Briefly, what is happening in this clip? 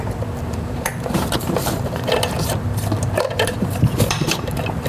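Irregular small plastic and metal clicks and rattles as spark plug wires and their boots are handled and pushed onto ignition coils, over a steady low hum.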